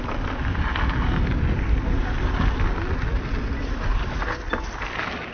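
Wind buffeting an action camera's microphone on a mountain bike descending a trail, with tyre rumble and a few clicks and rattles from the bike, the sharpest near the end.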